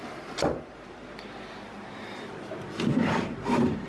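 A single sharp knock about half a second in, then a desk drawer being slid open, with two short scraping rubs near the end.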